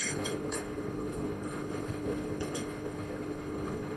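Metal knife and fork clinking and scraping against a ceramic bowl while cutting and picking up food: a few sharp clinks in the first second, then fainter taps near three seconds.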